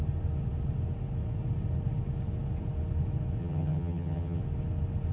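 Excavator's diesel engine idling steadily, heard from inside the cab as a constant low rumble with a faint steady whine above it.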